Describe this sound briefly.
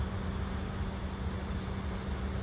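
Steady low rumble of vehicle and road traffic, with a constant low hum underneath.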